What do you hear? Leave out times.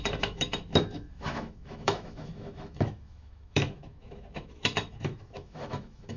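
Irregular metallic clicks, clinks and knocks of a spanner and ratchet working the centre nut of an Andre Hartford friction shock absorber, the rusty steel arms shifting and knocking on the workbench as the bolt is worked undone.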